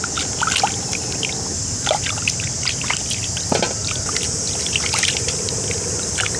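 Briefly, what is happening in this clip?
Wild mangoes being washed by hand in a pot of water: sloshing and trickling with many small splashes and knocks as the fruits are rubbed and moved about. A steady high-pitched insect drone continues underneath.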